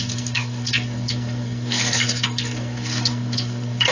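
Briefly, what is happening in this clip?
Hot deep-frying oil crackling with scattered small pops as a fried pork leg is lifted out and drains, the heat already off.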